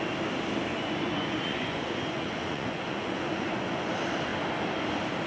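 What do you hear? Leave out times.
Twin-engine widebody jet airliner landing: steady jet engine noise through the final approach, touchdown and roll-out.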